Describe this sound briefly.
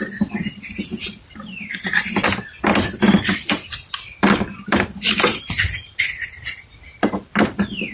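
Allen key clicking and scraping in a star-head screw as the screw is turned out of the mower's rear wheel bracket: a run of faint, irregular small metal clicks and short scrapes.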